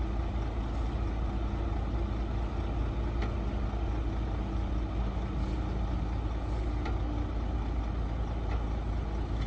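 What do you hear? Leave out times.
Heavy construction machinery running steadily, a deep diesel rumble whose engine note shifts now and then, with one sharp clack late on.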